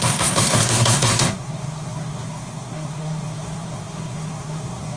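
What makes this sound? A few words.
teletype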